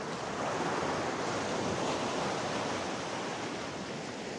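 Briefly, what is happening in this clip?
Sea surf washing against a rocky shore.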